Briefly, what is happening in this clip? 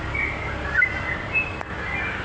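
Caged yellow-vented bulbul (trucukan) singing a string of short whistled chirps.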